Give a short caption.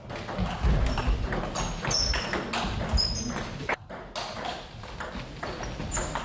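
Table tennis rallies: the ball clicking off the bats and the table in quick runs, with short high squeaks that fit sports shoes on a hall floor.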